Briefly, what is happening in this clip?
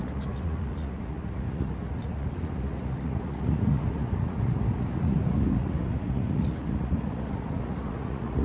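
Wind buffeting the microphone and road noise from a moving bicycle, with car traffic passing on the street.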